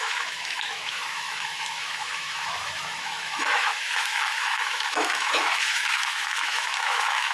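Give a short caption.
Batter-coated cauliflower florets deep-frying in hot oil.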